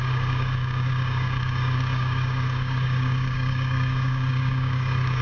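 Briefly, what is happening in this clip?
A motor vehicle's engine running steadily while under way.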